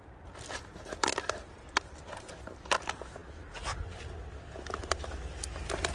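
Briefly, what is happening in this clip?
Irregular clicks, crackles and rustling as a mesh fish trap is handled and shaken out over a plastic tub.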